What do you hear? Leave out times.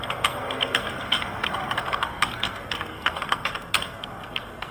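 Typing on a computer keyboard.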